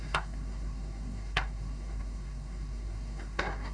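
Small fibreglass circuit board being handled and set down on a cutting mat: three short, sharp clicks and taps, the last near the end a quick cluster, over a steady low hum.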